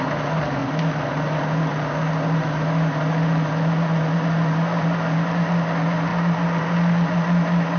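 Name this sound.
blender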